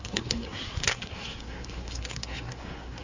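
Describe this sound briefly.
Scissors snipping and cracking through the shell of a cooked mantis shrimp: scattered sharp crunches and clicks over a steady low rumble.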